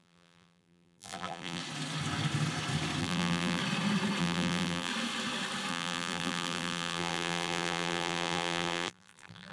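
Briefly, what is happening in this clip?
Tap water running through a hose into a plastic watering can.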